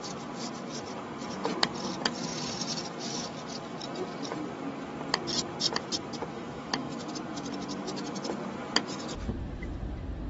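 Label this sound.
marker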